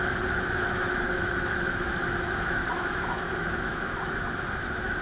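Wind rush and road noise on a camera mounted on a moving vehicle: a steady, loud low rumble with the vehicle running along at road speed.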